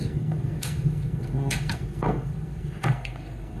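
Dualit Lite electric kettle heating with a low steady rumble that dies away about two seconds in. Four sharp clicks and knocks come from its switch and plastic base as it is handled and lifted off the base.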